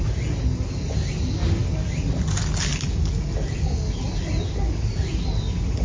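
Outdoor background: a steady low rumble with faint bird chirps, and a brief rustling hiss about two and a half seconds in.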